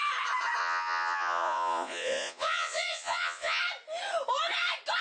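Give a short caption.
A boy screaming.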